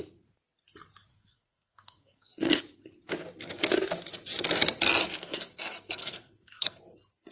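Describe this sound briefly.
Freezer frost crunching in irregular bursts.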